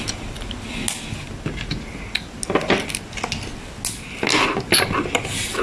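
Small LaQ plastic pieces being fitted and snapped together by hand: a handful of light, separate clicks and taps.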